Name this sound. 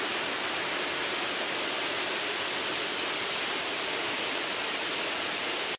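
stream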